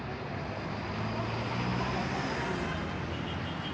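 Street traffic with a motor vehicle's engine running close by, growing to its loudest about halfway through.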